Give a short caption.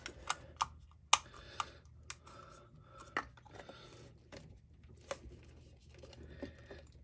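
Scattered clicks and light plastic and metal knocks as a distributor cap is seated on a Mk2 Golf 16V distributor and its metal spring clips are snapped over it.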